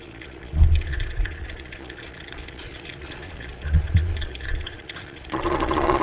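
Gaggia espresso machine's vibratory pump starting up about five and a half seconds in and buzzing steadily as the shot continues, after a quiet stretch with a couple of soft low thumps.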